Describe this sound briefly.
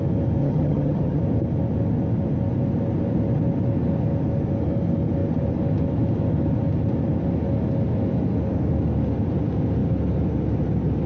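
Steady cabin noise of a jet airliner in flight.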